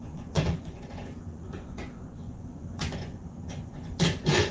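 Scattered clicks and light knocks of metal parts as the clamp on the end of a steel pinball playfield rotisserie is fitted and fastened down, with a quick run of louder knocks near the end.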